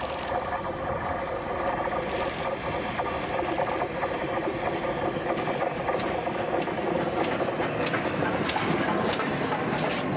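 LNER A4 Pacific steam locomotive 60009 Union of South Africa passing close at speed with a passenger train. Its running noise gives way to the coaches' wheels clicking over the rails in the second half.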